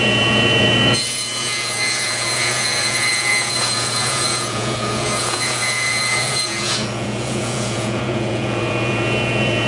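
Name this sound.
table saw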